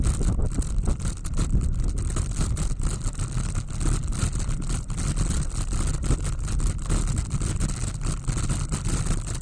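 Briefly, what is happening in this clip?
Wind rushing over a bicycle-mounted action camera's microphone while riding, with a constant jolting rattle from the bike's tyres and frame over cobblestones and rough street paving.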